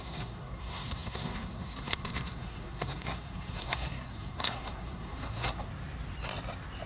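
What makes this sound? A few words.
knocks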